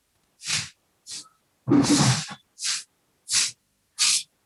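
A person's soft breathy sounds close to the microphone: six short puffs of breath, with the longest and loudest about two seconds in.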